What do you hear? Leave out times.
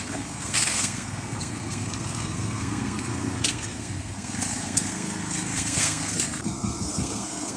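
Hands and feet splashing and sloshing in shallow muddy water.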